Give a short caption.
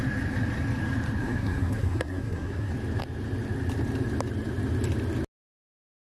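Mercedes-Benz 300CD's five-cylinder turbo diesel idling, heard from inside the cabin, with a steady high whine over the low rumble and a few light clicks.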